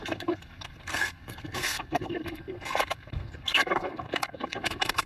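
Scrapes and sharp knocks from hand work on a wooden frame of pallet boards, with a quick run of separate knocks about three and a half seconds in.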